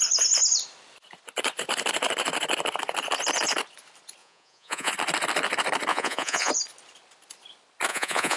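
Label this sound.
knife sawing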